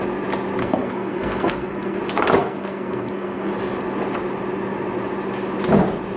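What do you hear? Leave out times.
Cardboard box and its packing inserts being handled and lifted out: scattered knocks, scrapes and rustles.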